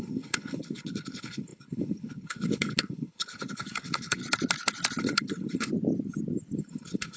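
Hands rubbing and scraping on the metal housing and collector ring of a center pivot irrigation head, with many sharp irregular clicks and rough rustling handling noise.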